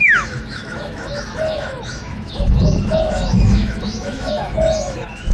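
Sirtu songbird calling: a long whistle ends in a quick downward-sweeping note, followed by a run of short high chirps and a few lower curved notes. Low soft thumps come about three seconds in and again near the end, as the caged bird hops and flaps its wings.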